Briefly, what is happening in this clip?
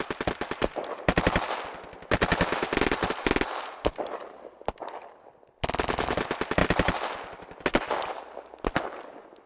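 Firefight: machine guns firing burst after burst, mixed with rifle shots, some close and some distant. Each burst of rapid shots trails off in an echo before the next begins, with only brief lulls.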